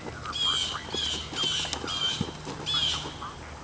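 A bird calling over and over, short calls of about a quarter second each, roughly two a second.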